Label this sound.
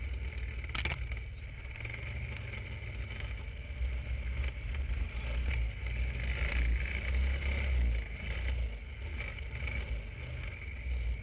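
snowmobile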